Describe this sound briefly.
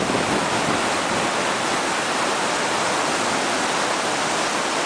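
A flooded, swollen river rushing steadily past, a continuous noise of fast churning water.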